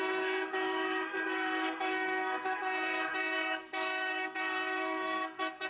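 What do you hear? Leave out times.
Many car horns honking at once in street traffic, long held blasts overlapping almost without a break.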